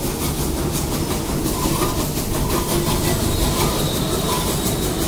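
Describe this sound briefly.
Pressure washer jet spraying water onto a removed car rear axle beam and the wet concrete under it: a steady hissing spray with a fast, even pulsing from the pump.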